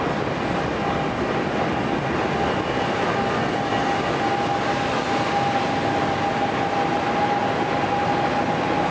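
New Jersey Transit Arrow III electric multiple-unit train pulling out: the steady running noise of the cars rolling past, with a steady whine that comes in about half a second in.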